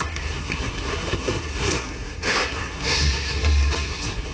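Handling noise from a fabric backpack being worked open: short bursts of cloth rustling, the strongest about halfway through, with a dull low bump just after.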